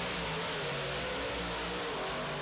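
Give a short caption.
Two door-slammer drag cars' race engines running on the starting line, revving up.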